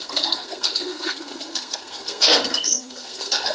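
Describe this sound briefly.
Racing pigeons cooing softly in the loft, a low warbling that goes on throughout.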